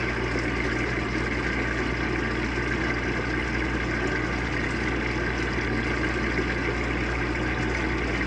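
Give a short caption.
Avanti top-load washing machine filling: water pours in a steady stream into the soapy tub.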